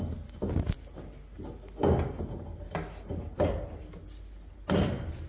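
Sharp knocks and clinks of metal parts being handled inside a Chaffoteaux Britony combi boiler as a new plate heat exchanger is seated in place, five in all about a second apart.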